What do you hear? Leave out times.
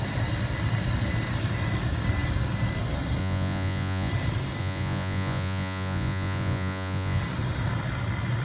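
Steady low rumble of a motor vehicle's engine and road noise.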